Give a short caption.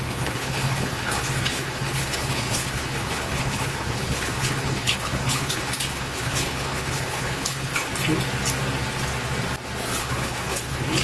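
Close-up eating sounds of adobo octopus being chewed by hand: wet chewing, lip smacks and squishes of sauce, with frequent small clicks, over a steady low hum.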